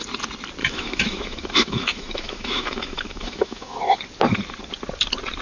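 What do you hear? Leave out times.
A man chewing mouthfuls of spicy stir-fried instant noodles: soft, wet mouth sounds broken by scattered short, sharp clicks.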